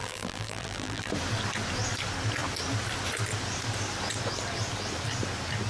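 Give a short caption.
A man eating by hand, chewing with his mouth open: wet chewing and lip-smacking with scattered sharp clicks, along with his fingers working rice on a plate.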